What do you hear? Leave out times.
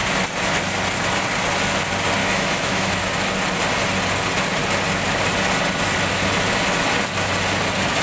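Rice combine harvester's engine and machinery running steadily: a constant loud drone with a slight regular pulse in the low hum.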